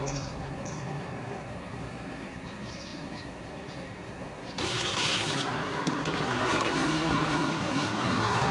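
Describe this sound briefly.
A steady low hum fades out.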